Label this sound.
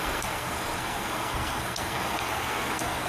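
reel-to-reel deck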